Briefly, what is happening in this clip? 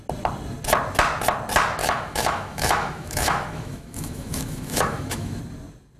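Kitchen knife slicing an onion on a cutting board.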